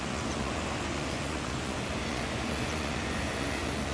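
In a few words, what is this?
harbour ambience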